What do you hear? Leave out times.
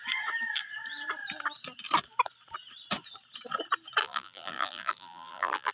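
Chickens calling.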